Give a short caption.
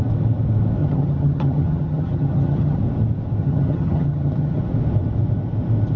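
Steady cabin noise inside an Airbus A330-300 airliner: a low, even rumble of its General Electric CF6 engines and the airflow past the fuselage.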